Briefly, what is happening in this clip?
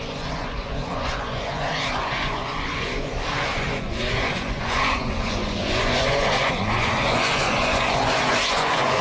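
Off-road racing buggy's engine revving hard, its pitch rising and falling again and again as it drives through mud.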